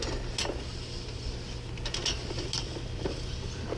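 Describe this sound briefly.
Ridgid SeeSnake push cable being worked by hand, giving irregular sharp clicks and ticks as the cable and reel move, over a steady low hum.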